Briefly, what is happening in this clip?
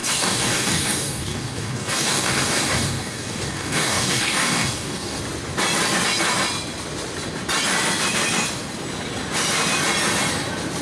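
Freight car wheels banging over a railroad diamond crossing as a long train rolls through.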